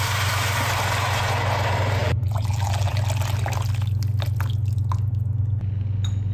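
Water running in a steady stream that cuts off abruptly about two and a half seconds in, followed by scattered light drips and small clicks.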